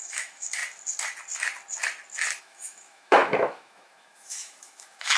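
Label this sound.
pepper mill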